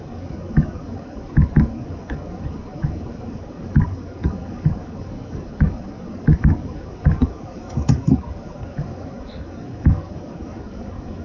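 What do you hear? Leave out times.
Computer mouse clicking about twenty times at irregular intervals, sometimes in quick pairs, over a faint background hiss.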